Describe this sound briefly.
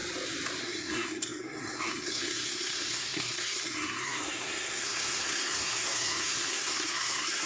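Industrial sewing machine running, stitching seat-cover material, over steady workshop machine noise.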